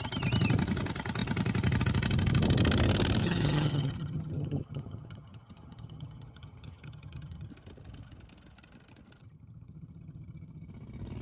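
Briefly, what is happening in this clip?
570cc V-twin engine on a homemade motorized bicycle running as the bike is ridden past.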